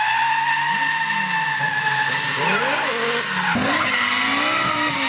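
Tyres squealing steadily while an Audi A4 quattro drifts sideways, over its 20-valve five-cylinder engine revving up and down. The sound changes abruptly about three and a half seconds in, and the squeal and engine go on at a different pitch.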